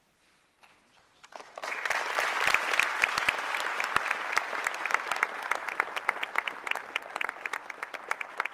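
Audience applauding, with many sharp individual claps close by. The clapping starts about one and a half seconds in and dies away near the end.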